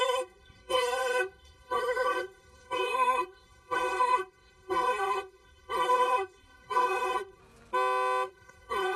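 A 2005 Infiniti G35's car alarm blaring its two-note horn in steady blasts, about one a second, ten in all. The alarm system is faulty and won't stop sounding.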